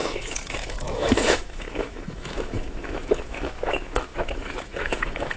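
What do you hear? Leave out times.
Close-miked eating of pan-fried dumplings: repeated bites and chewing, heard as many short, irregular crackly clicks.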